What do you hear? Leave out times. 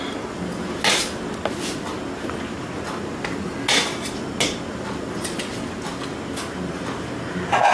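Metal spoon knocking against stainless steel pots: a few separate clinks.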